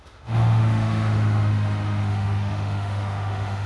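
A steady, low mechanical hum over a hiss, cutting in suddenly about half a second in and running on evenly.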